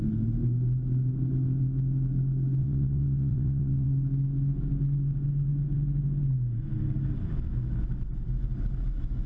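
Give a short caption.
Ski boat's inboard engine running at speed while towing a tube, over the rush of wind and water.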